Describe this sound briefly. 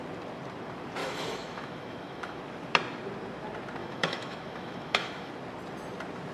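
Tteok-bokki simmering with a steady hiss in a shallow metal pan on a portable gas burner.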